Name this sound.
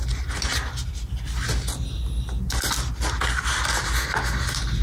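scissors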